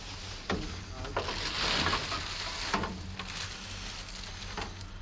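Plastic bags, plastic wrap and crumpled paper rustling and crackling as trash is pushed aside and stepped on, with a few sharp crinkles and a steady low rumble underneath.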